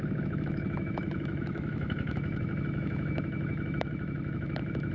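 Kubota ZT140 single-cylinder diesel engine of a two-wheel walking tractor running steadily under load as it pulls through deep mud, with scattered sharp clicks over it.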